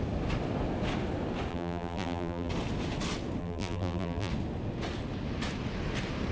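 Footsteps crunching on beach pebbles, about two steps a second, over a steady rumble of wind on the microphone and breaking surf.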